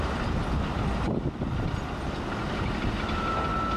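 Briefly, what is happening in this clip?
Heavy diesel wheel loader at work.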